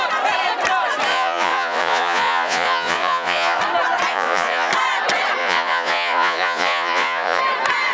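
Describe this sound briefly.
Large crowd of women shouting together, many high voices overlapping without a break.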